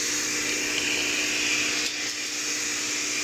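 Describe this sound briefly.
Napkin tissue paper folding machine running steadily: an even mechanical hum with one constant tone under an airy hiss.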